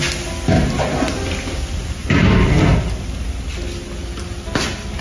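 A large aluminium wok lid being lifted and handled, with metal clanks and knocks against the wok and the metal basin. There are three knocks, the loudest about two seconds in and ringing briefly.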